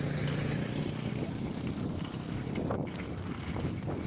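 Inline skate wheels rolling on a rough asphalt road, a steady loud rumble, with wind buffeting the microphone.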